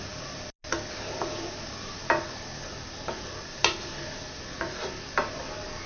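Wooden spatula stirring aval payasam (flattened rice cooking in milk) in a pan. It gives about six faint, soft taps and scrapes against the pan, and the clearest comes about three and a half seconds in.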